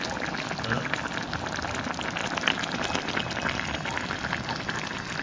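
Fish stew simmering in a coconut sauce in a metal pan over a wood fire: a steady bubbling and sizzling with many small pops.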